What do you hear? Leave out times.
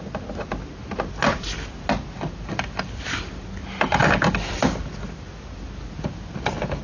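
Plastic Playmobil figures and pieces being handled, tapping and clicking against a plastic toy house: scattered sharp clicks.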